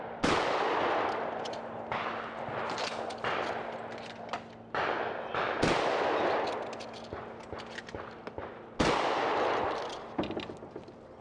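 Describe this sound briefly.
A shotgun fired in a long string of shots, each a sharp blast with a short ring-out.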